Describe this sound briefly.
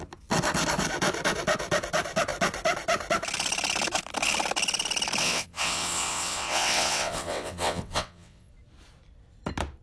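Hand file rasping along the edge of an acrylic (perspex) sheet in rapid back-and-forth strokes, evening up the cut edge.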